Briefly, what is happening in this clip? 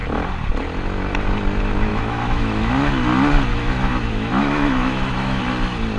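KTM dirt bike engine pulling up a steep, rocky hill climb, its revs rising and falling with the throttle.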